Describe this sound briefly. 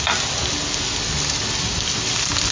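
Cheese-filled bread rolls shallow-frying in hot oil in a nonstick pan.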